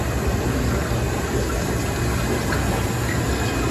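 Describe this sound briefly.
Steady bubbling and running water from an aquarium's aeration and filter, over a low steady hum.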